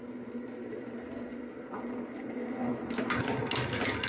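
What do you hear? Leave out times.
Marbles rolling round wooden spiral marble-run tracks with a steady rumble.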